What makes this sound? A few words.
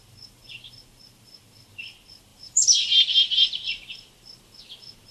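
songbird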